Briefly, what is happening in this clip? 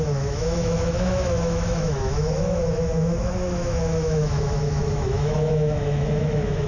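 FPV quadcopter's brushless motors and propellers whirring.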